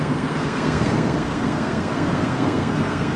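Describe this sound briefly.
Landis shoe finisher running, its long shaft of sanding wheels and brushes spinning steadily, while the remains of a worn shoe sole are pressed against a sanding wheel and ground down flat to take a new sole.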